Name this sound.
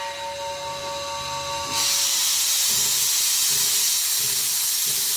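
steam locomotive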